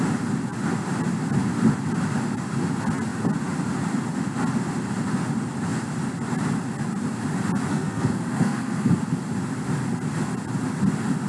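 Steady low rumbling background noise with no clear pitch.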